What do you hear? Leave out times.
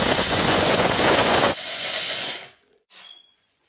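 Handheld household steam cleaner releasing a jet of steam from its nozzle.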